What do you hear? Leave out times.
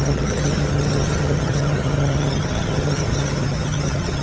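Engine and road noise of an old vehicle heard from inside the cab while driving: a steady, loud low rumble with hiss.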